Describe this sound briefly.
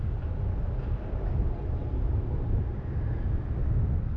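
Steady low rumble of wind buffeting and road noise on the microphone of a camera mounted on the hood of a moving car, with city traffic behind it.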